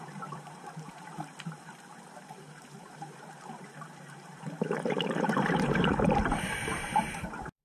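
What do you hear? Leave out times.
Scuba diver breathing through a regulator underwater.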